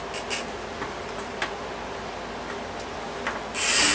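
Tailor's chalk drawn along the edge of a quilter's ruler on fabric, marking lines: faint short marking strokes, several in the first half-second, then a few light ticks and rubs.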